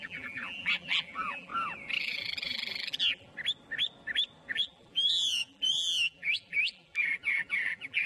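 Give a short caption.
Songbirds chirping and singing in quick runs of short, high notes that sweep up and down, with brief pauses between runs.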